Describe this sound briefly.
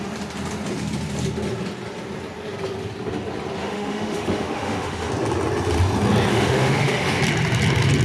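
HO-scale model steam locomotive running on the layout's track, its motor humming with wheel noise on the rails.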